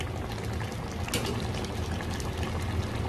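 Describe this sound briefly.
Thick peanut sauce of a pork kare-kare bubbling in the pan, over a steady low hum.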